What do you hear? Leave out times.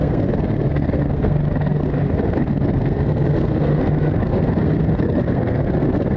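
Motorcycle engine running under way, with heavy wind rush on the microphone.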